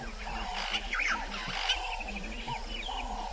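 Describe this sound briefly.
Evening bush ambience.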